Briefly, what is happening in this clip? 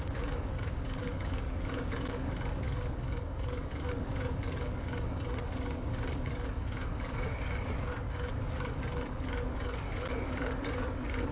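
Riding noise from an e-bike at speed: wind rumbling on the camera microphone over tyre noise on pavement, with a steady hum from the motor.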